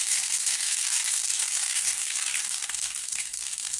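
Hot oil sizzling and crackling around mustard seeds and cumin frying in a kadai for a tempering (vaghar), easing slightly near the end.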